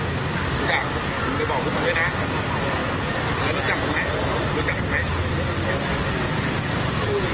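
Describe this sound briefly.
Steady roadside traffic noise, a continuous low rumble of passing vehicles, with indistinct voices talking over it.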